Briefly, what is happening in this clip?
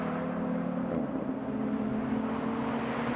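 Several cars passing one after another at speed through a bend, their engine notes overlapping and rising in pitch in steps as they accelerate and shift gears, each swelling and fading as it goes by.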